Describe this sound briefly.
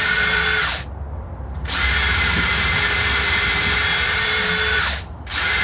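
Cordless drill driving a long, thin bit into a guitar body to bore the wire channel: a few short trigger blips.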